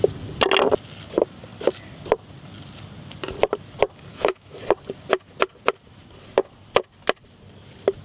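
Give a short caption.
Kitchen knife cutting dragon fruit on a wooden cutting board: sharp knocks of the blade hitting the board at irregular intervals, some in quick runs.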